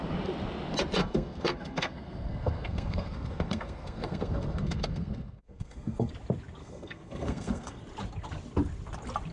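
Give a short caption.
Wind buffeting the microphone over a small boat on choppy water, with irregular sharp knocks and clatters as a just-caught fish is landed and handled in the boat.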